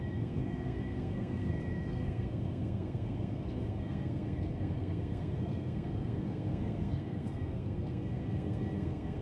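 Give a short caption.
Boeing 747's jet engines heard from inside the cabin during the climb after takeoff: a steady roar with a thin, steady high whine over it.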